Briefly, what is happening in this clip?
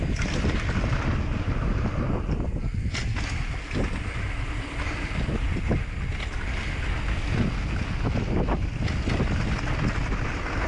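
Wind buffeting the microphone of a mountain bike's onboard camera on a fast downhill run on a dirt trail, with scattered clicks and knocks from the bike rattling over bumps.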